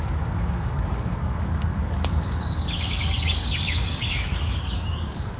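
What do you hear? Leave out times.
Songbirds singing in the woods.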